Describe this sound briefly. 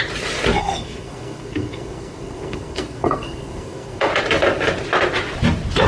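Irregular knocks, clicks and clinks of espresso gear being handled on a counter: a portafilter taken off an espresso machine and set down, a plastic milk bottle and a milk pitcher moved about.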